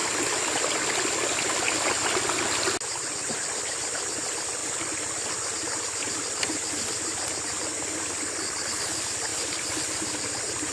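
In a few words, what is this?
water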